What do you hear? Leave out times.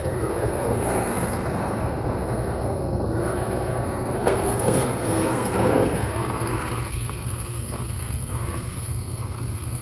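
Brazing torch flame burning steadily, a hiss over a low rumble, as copper refrigerant lines are brazed onto a replacement compressor's stubs.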